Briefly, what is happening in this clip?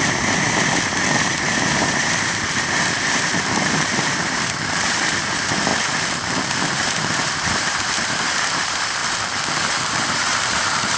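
Three ice fountains (indoor cake sparkler fountains) burning together, giving a steady hiss of spraying sparks with fine crackling throughout.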